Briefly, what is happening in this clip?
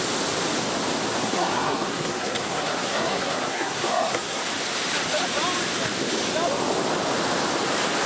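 Heavy surf breaking on a sandy beach: a steady, loud rush of waves and foam. A few short shouts from men wading into the waves cut through it now and then.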